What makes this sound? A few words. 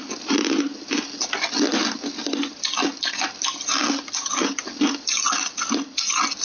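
ice chewing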